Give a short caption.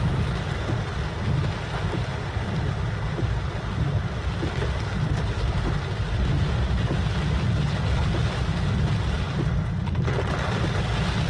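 Car driving in the rain: a steady low road rumble under the hiss of rain and wet tyres.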